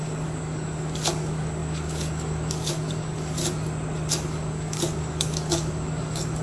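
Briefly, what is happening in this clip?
Kitchen knife slicing spring onions lengthwise on a cutting board: irregular light clicks and taps of the blade against the board, over a steady low hum.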